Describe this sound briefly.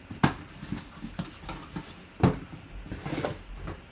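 Hands opening a cardboard box and rummaging inside it: irregular knocks, scrapes and rustles of cardboard.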